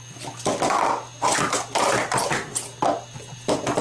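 Plastic sport-stacking cups clattering in quick runs of sharp taps as they are stacked up and brought down at speed during a timed cycle.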